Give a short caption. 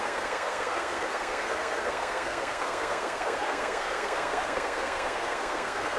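Creek water flowing steadily: an even, unbroken rush of running water.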